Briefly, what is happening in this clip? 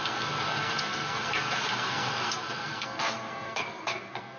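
Kakiage fritters deep-frying in a wok of hot oil.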